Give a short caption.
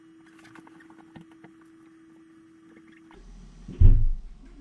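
Scattered small clicks and scrapes of handling over a faint steady hum.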